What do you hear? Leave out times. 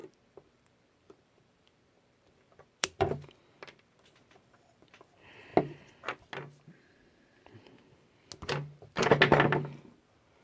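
Hands handling a thin insulated wire and a hand cutting tool: scattered sharp clicks and snips.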